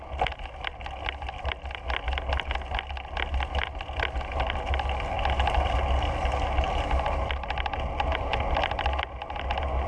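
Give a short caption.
Wind buffeting the microphone of a moving action camera, a steady low rumble, over a constant rolling and whirring noise from riding along a paved path.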